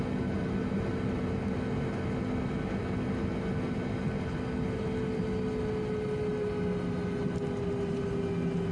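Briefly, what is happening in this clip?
Boeing 737 jet engines heard from inside the cabin while the airliner rolls on the ground. It is a steady hum with several whining tones.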